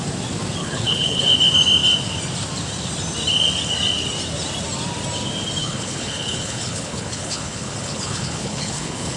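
Steady outdoor city background rumble, with a high, slightly trilling call sounding four times at the same pitch over a few seconds, the first note the longest and loudest.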